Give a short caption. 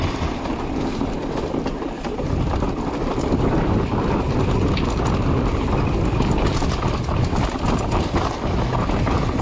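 Mountain bike descending a rough dirt trail at speed: a steady rumble of the tyres with constant rattling and knocking from the bike over roots and rocks.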